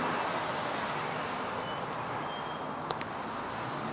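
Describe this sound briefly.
Steady city road traffic.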